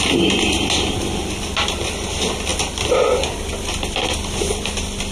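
Steady recording hiss and low electrical hum, with a few scattered light clicks and soft rustles.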